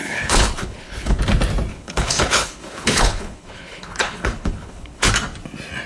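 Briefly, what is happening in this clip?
Newly installed front-door lockset being worked by hand: an irregular string of sharp clicks and knocks, about ten in all, as the knob is turned and the latch and lock hardware snap and the door rattles in its frame.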